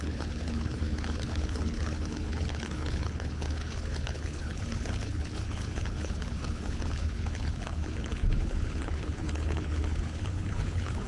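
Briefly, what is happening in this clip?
Rain falling in a city street, with many small pattering drops over a steady low rumble.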